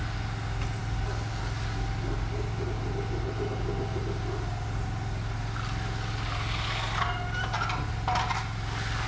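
A heavy engine running steadily with an even low hum, joined in the second half by irregular scratching and clattering.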